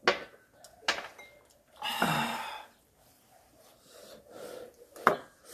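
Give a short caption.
Sounds of eating and drinking at a table.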